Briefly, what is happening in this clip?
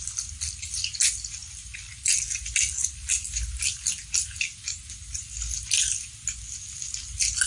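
Close-miked crunching and chewing of raw vegetables.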